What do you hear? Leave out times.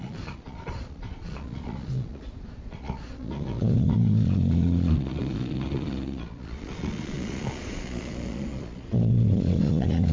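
A dog snoring.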